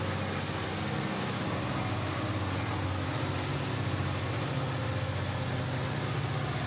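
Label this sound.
diesel locomotive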